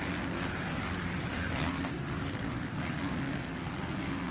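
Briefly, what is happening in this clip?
A pack of motocross bikes racing on the track, their engines running hard together in a loud, continuous din.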